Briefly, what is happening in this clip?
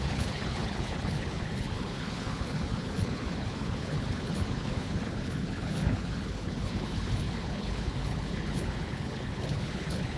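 Heavy rain on a moving car, heard from inside the cabin, with steady rain and road noise.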